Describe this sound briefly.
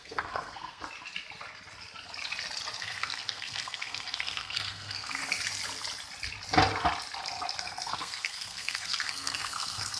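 Chicken pieces sizzling in sauce in a metal wok, with a metal spatula scraping and knocking against the pan at irregular intervals.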